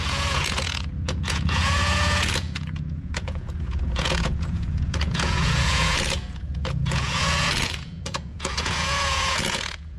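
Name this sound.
power tool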